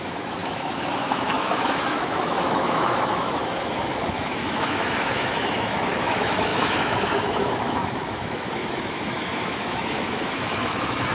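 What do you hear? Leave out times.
Road traffic going by, cars swelling and fading one after another.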